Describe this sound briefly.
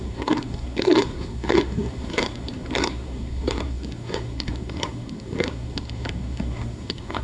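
Belgorod edible chalk being crunched and chewed in the mouth.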